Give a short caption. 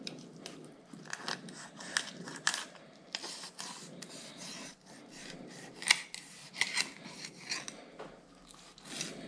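Fillet knife cutting a striped perch into fillets: irregular short crunching strokes as the blade works through skin and flesh, with a few sharper clicks.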